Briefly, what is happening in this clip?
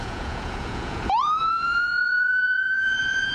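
Street traffic rumbles.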